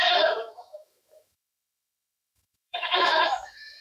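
Gulabi Hyderabadi goat bleating twice: a loud call at the start lasting about a second, then a shorter one about three seconds in.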